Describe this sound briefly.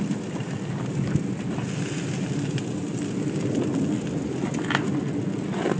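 Hickory-and-charcoal fire in an offset smoker crackling and hissing steadily.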